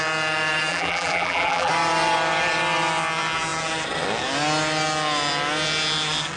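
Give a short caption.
Small two-stroke pocketbike engines buzzing around a race circuit, several at once. Their pitch keeps rising under throttle and dropping off into the corners.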